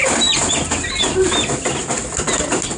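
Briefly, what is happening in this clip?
Chickens clucking and chirping in and around wire coops, with short calls scattered throughout.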